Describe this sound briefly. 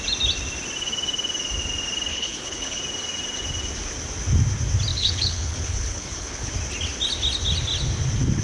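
Outdoor nature ambience: a steady high-pitched insect drone with short bird chirps and a thin whistled bird note over it, and low wind rumble on the microphone.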